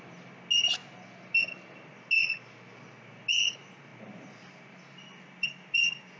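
Chalk squeaking on a blackboard while writing: about seven short, high-pitched squeaks at irregular intervals.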